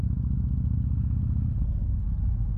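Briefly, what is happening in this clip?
Harley-Davidson Road King's V-twin engine running as the bike rides at low speed.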